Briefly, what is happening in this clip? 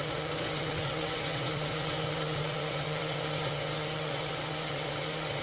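Elite personal bullet-style blender running steadily as its cup is held pressed down, blending fruit and juice into a smoothie.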